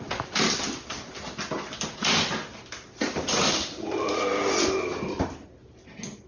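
Packing tape being ripped off a cardboard box and the flaps and plastic wrap being handled, in a few sharp tearing and scraping strokes, the loudest about two seconds in. About four seconds in, a whining tone is held for over a second.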